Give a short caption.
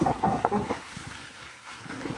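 Floodwater splashing and sloshing in uneven surges, with wind buffeting the microphone.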